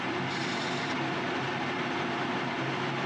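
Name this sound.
machine tool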